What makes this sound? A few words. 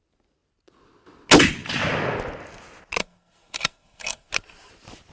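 rifle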